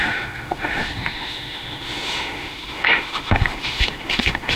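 A deck of tarot cards being handled: a soft sliding rustle, then a few sharp snaps and taps of the cards from about three seconds in.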